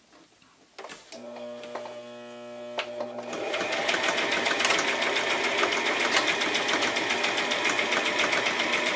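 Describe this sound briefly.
Brother XM3700 electric sewing machine sewing a zigzag stitch.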